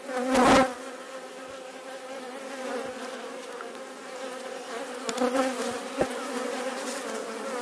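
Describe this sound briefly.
Steady buzzing hum of a honeybee colony on an open hive frame, a colony the beekeeper finds a little angrier than last time but nothing too crazy.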